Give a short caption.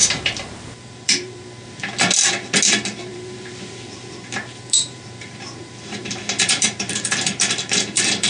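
Socket ratchet clicking in long, rapid runs as a 13 mm socket on an extension backs out a hollow center-support bolt from an E4OD/4R100 transmission case.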